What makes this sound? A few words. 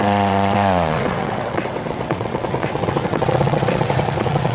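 paramotor engine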